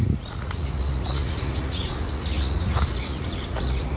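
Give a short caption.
Brown-eared bulbuls calling.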